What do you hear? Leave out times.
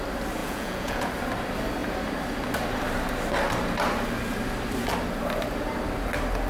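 Scattered light clicks and taps from handling cord, beads and scissors on a work table, over steady room noise.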